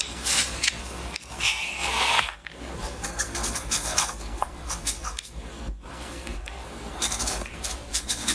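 A pen scratching across a paper booklet page, writing in many short strokes. A louder scraping rustle comes about one and a half seconds in.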